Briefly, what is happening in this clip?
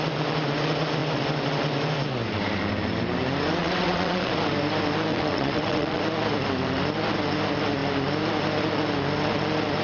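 Blade 350 QX quadcopter's four brushless motors and propellers running in flight, heard close up from on board: a steady whine of several wavering pitches that dip and recover a few times as the motors change speed.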